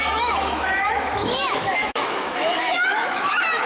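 A crowd of young children talking and calling out over one another, many high voices at once, with a brief dropout about halfway through.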